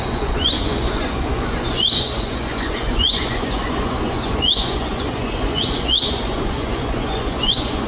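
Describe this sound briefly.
A bird chirping repeatedly.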